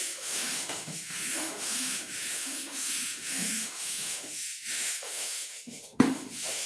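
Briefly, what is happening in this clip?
Whiteboard eraser rubbing across a whiteboard in quick back-and-forth strokes.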